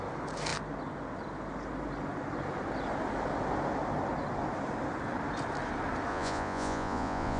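Road traffic noise: a steady rush of tyres and engine that swells gradually over several seconds and then holds. A brief click comes about half a second in.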